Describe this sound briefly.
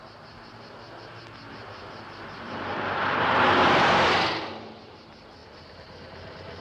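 A car drives past close by.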